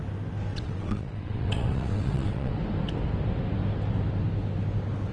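Steady low background hum of a large indoor space, with a few faint clicks scattered through it.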